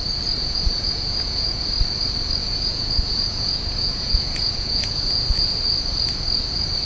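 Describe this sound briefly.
Steady high-pitched insect chorus, a continuous trill, from forest insects such as crickets, with scattered short bird calls over it.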